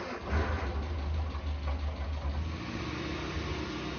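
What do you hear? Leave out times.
A car door slams.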